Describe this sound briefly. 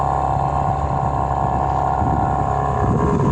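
Mariner 15 hp outboard motor running steadily, pushing the boat along.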